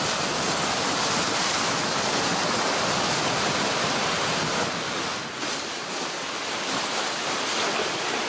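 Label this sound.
ocean waves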